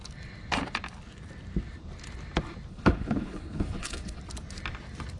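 Irregular metallic clinks and knocks of a hand tool and fittings as the cold air intake filter is tightened into place, a handful of sharp clicks a second or so apart.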